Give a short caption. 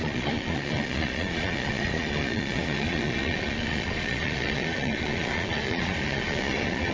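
Indian Railways LHB passenger coaches passing close by at speed: a steady, loud rumble of wheels on the rails, with a faint steady high tone over it.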